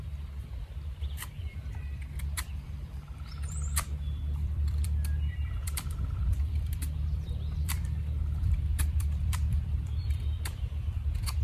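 A knife whittling a wooden dig stick: sharp, irregular clicks and scrapes of the blade on the wood over a steady low rumble, with a few faint bird chirps.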